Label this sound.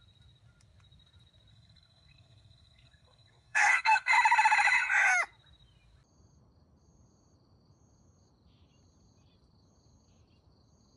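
rooster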